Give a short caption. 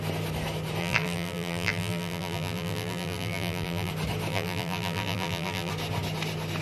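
Coloured pencils scribbling on a colouring-book page: a faint, steady rubbing, with a few light taps.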